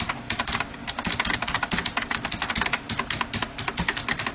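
Rapid typing on a computer keyboard: a dense, irregular run of sharp key clicks, several a second.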